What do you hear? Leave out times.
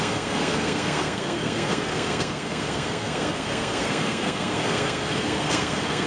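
Steady, loud din of industrial machinery on a leather-processing line.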